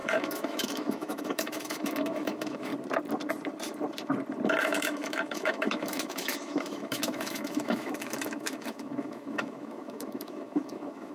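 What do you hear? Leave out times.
Plastic Lego bricks clicking and rattling as they are picked from a pile on a wooden table and pressed together, in irregular clusters of small clicks.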